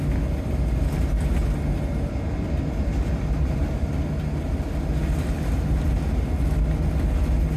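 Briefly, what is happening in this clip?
Scania L94UB Wright Solar single-deck bus heard from inside on the move.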